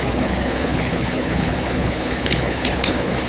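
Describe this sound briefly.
Cap of a two-liter plastic soda bottle twisted open.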